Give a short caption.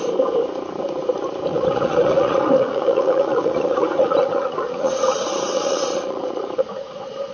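Scuba diver breathing through a regulator, heard underwater through a camera housing.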